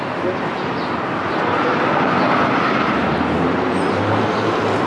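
Street traffic noise, a steady hum of vehicles with one passing by and swelling a little louder about two seconds in.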